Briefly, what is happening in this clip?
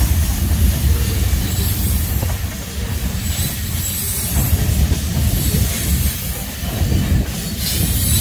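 Freight cars of a Norfolk Southern mixed freight train rolling past: a steady low rumble of steel wheels on rail, with high-pitched wheel squeal that comes and goes.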